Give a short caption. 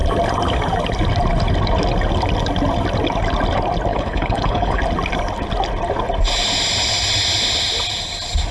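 Scuba breathing through a regulator underwater: rumbling, gurgling exhaust bubbles and hissing inhalations.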